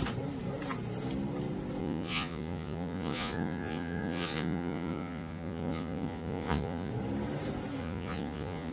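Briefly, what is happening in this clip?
Insects trilling in one steady high-pitched note that drops out briefly a few times, with scattered light clicks and knocks over it.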